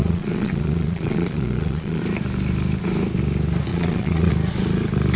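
Sphynx mother cat purring faintly and steadily while her newborn kittens nurse. A short wavering squeak comes at the very start, and a thin high call near the end.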